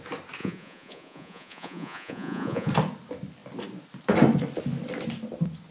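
A dog playing with a chew toy on a wooden floor: the toy knocks and skids on the boards and claws click, and the dog makes two spells of low grumbling, the louder one a little over four seconds in.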